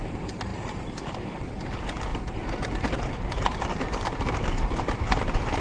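Road bike climbing slowly, heard from a handlebar-mounted camera: a low rumble of wind and tyre noise with many small, irregular clicks and ticks, growing slightly louder.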